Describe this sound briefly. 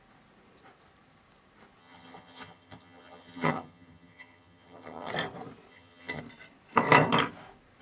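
Hands handling a 3D-printed plastic dragon body while threading wires through it: a few faint ticks.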